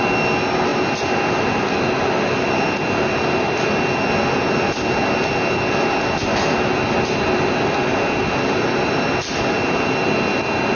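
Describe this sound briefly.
CPE cast film machine running, its winder winding film onto a roll: steady machine noise with a constant high whine and a few light clicks.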